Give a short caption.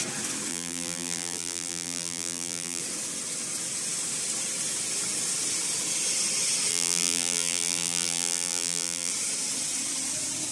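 6N70 mini rice mill driven by a three-phase electric motor, running steadily with a low hum and a high hiss.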